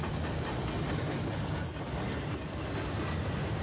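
Double-stack intermodal freight train passing close by: a steady loud rumble of steel wheels on rail, with a brief high squeal about two seconds in.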